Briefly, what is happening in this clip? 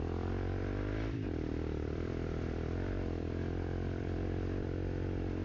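Dirt bike engine heard onboard, running under load over a rough track.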